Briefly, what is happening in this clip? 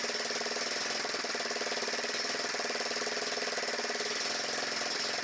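Honda GX200 single-cylinder four-stroke petrol engine, governor removed, running steadily and loudly as it drives a large pulley through a flat belt.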